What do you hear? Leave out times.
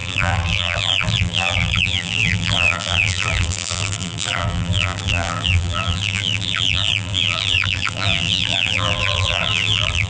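A flock of chickens calling continuously as they feed, a dense chatter of rapid, short, falling peeps and clucks.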